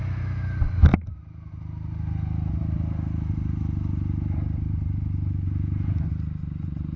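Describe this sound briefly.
Snowmobile engine running at speed, its whine falling in pitch.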